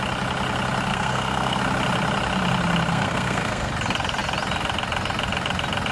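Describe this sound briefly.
Tractor engine idling steadily.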